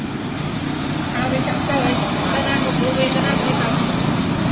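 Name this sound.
vehicle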